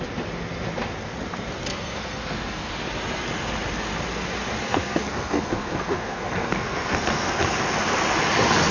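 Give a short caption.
Cars driving over a railroad crossing as the gates lift.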